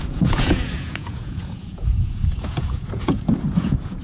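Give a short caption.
Low rumble of water and wind around a kayak.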